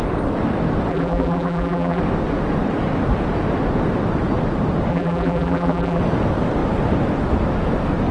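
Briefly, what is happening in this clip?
Ocean surf breaking on a sandy beach: a steady wash of noise with no single wave standing out.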